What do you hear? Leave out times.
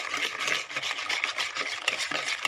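Hand whisk beating eggs and sugar in a plastic bowl: rapid, repeated strokes of the whisk swishing through the liquid and scraping the bowl.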